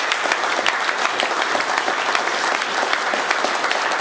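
Audience applauding steadily, a dense patter of many hands clapping in a large hall.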